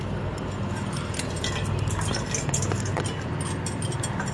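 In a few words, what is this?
trickling water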